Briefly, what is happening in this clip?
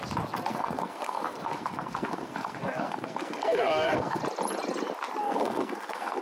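Hooves of a group of walking horses clip-clopping on a paved street, a continuous irregular patter of many hoofbeats, with people's voices in the background.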